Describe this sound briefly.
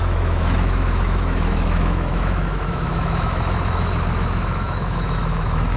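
Diesel tractor engine running steadily as it tows a cattle trailer across the yard, with a thin high whine held over the engine note.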